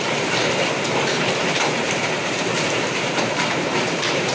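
Hail falling with rain: a steady hiss, broken by scattered sharp clicks of hailstones striking.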